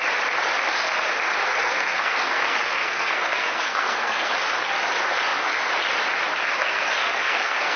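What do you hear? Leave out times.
Audience applauding: dense, steady clapping of a large crowd with no let-up.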